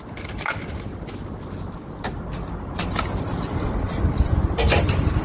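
Long-handled pole pruner snipping branches in a tree, over rustling leaves. There is one sharp snip under a second in, and several lighter clicks follow.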